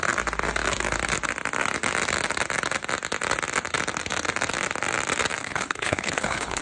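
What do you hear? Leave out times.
Long strings of firecrackers going off on the pavement: a dense, unbroken crackle of rapid small bangs.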